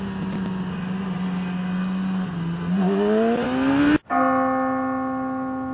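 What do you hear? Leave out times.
Sport motorcycle engine running steadily at highway speed under rushing wind.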